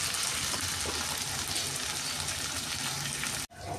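Tamarind-and-brinjal gravy sizzling steadily in oil in a kadai, simmering until the oil separates. The sizzle cuts out for an instant just before the end and comes back fainter.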